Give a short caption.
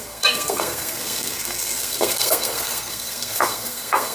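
Garlic sizzling in hot oil in a pot while a wooden spatula stirs it, scraping and knocking against the pot at irregular moments.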